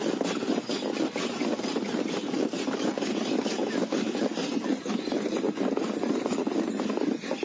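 Steady rumble and rattle of a moving camel cart, with rapid, regular clicking from the cart as it rolls over rough ground.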